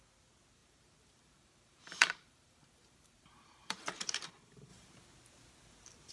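Clicks and clatters of small makeup items being handled and set down on a hard surface: one loud clatter about one and a half seconds in, a quick run of clicks around four seconds, and two sharp clicks near the end.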